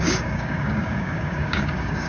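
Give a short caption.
A person slurping and chewing mouthfuls of spicy instant noodles.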